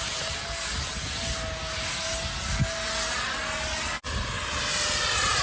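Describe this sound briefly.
Motor of a radio-controlled jet airplane in flight, with a steady high whine.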